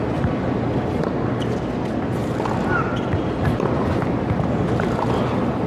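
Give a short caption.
Tennis rallies: a series of sharp ball strikes off rackets and bounces on the court over a steady crowd murmur.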